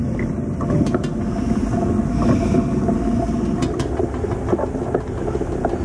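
Steady rumble of wind buffeting the microphone and tyres rolling on a concrete road from a bicycle being ridden, with a few scattered light clicks and rattles.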